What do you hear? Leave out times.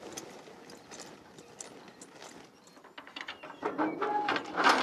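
Clicks and metallic clanks of a stock trailer's rear gate and latch being handled.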